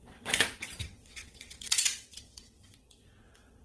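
A small metal tool clicking and scraping against the metal screw base of an LED light bulb, in a few separate clicks with the loudest about two seconds in.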